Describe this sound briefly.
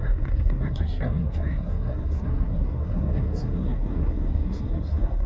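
Steady low rumble of a car driving, with road and engine noise.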